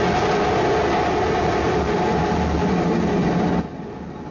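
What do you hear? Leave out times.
Starship SN15's three Raptor rocket engines burning on ascent.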